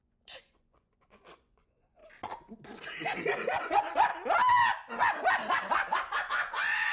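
A man bursting into loud laughter. A couple of short stifled snorts come first, then a long fit of laughing from about two seconds in, dying down near the end.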